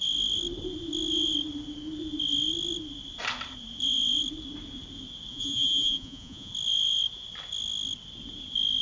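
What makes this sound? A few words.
insect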